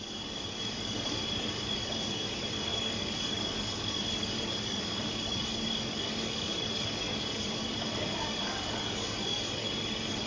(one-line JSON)
{"title": "berlin, hermannplatz: warenhaus, kühlung - the city, the country & me: refrigeration & moving staircase at karstadt department store", "date": "2008-05-30 10:00:00", "description": "the city, the country & me: may 13, 2008", "latitude": "52.49", "longitude": "13.42", "altitude": "43", "timezone": "Europe/Berlin"}